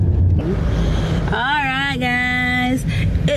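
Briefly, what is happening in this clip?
Road and engine noise inside a moving car's cabin.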